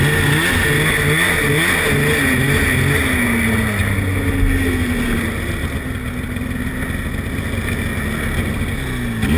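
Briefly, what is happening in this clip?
Snowmobile engine revving up and down again and again as the sled is ridden through deep snow, the throttle opened and closed in quick succession.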